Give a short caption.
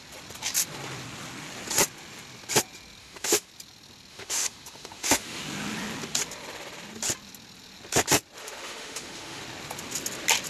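Black metal case panels of an audio mixer being fitted back on by hand: scattered sharp clicks and knocks of sheet metal against the chassis and the bench, with spells of a low hum in between.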